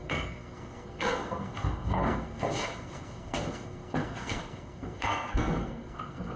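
A series of knocks and clunks from the foot-pedal retracting casters of a heavy cast-iron wood lathe, as a pedal at each end is stepped on to jack the lathe up or let it down, with footsteps between.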